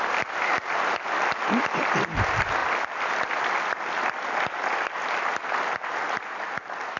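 Audience applauding: many hands clapping together, starting to fade near the end.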